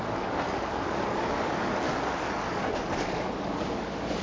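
Demolition excavator running steadily as its hydraulic crusher jaws chew through brick and concrete, with crunching and clatter of rubble, a few sharper crunches about three and four seconds in.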